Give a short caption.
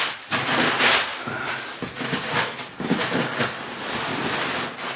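Packing tape being ripped off a cardboard box, with the cardboard scraping and rustling, in a run of uneven scratchy tearing bursts.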